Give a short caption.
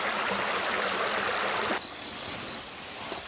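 Steady rush of a flowing stream.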